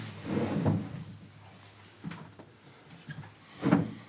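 Knocks and handling noise from people settling at a press-conference table and fiddling with microphones and items on it: a sharp knock at the start and another just before the end, with quieter bumps between.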